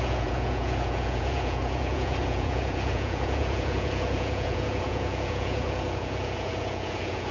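Steady in-cabin drone of a car driving on a wet highway: engine and tyres on wet pavement make an even low rumble with a hiss above it.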